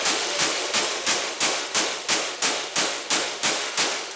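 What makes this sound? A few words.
rifle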